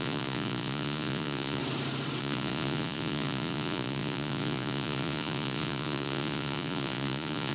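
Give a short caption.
Radial engine with a propeller, mounted on the back of a Volkswagen Beetle, idling steadily.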